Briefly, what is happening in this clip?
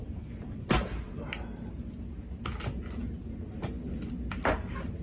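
Hand splitting of hardwood firewood.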